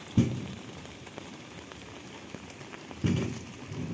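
Light rain pattering, with two louder low splashes about half a second in and near the end as muddy water is scooped from a puddle by hand.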